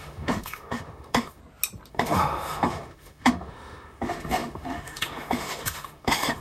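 Chopsticks clicking and scraping against a metal baking tray as noodles are picked up, with a few short low mouth sounds from someone eating very spicy food in between.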